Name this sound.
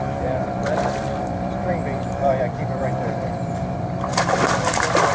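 engine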